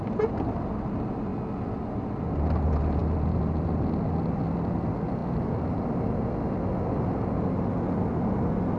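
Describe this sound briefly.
Scania R470 truck's straight-six diesel engine pulling steadily uphill, heard inside the cab with tyre and road noise.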